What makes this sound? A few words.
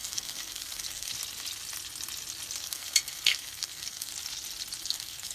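frying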